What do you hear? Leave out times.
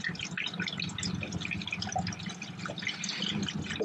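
Windscreen washer fluid poured slowly from a jug through a funnel into a van's washer reservoir: faint, irregular dripping and trickling.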